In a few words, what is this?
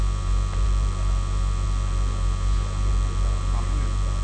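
mains hum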